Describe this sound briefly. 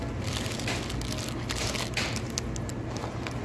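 Close-up eating sounds: chewing, with the paper wrapper of a chicken sandwich crinkling in the hands and small clicks and crackles, over a steady low room hum.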